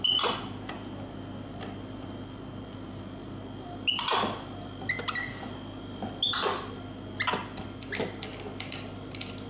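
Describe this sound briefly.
Capuchin monkey giving short, high squeaky chirps, among sharp clicks and knocks of a plastic drink bottle being handled and opened on a table. A steady low hum runs underneath.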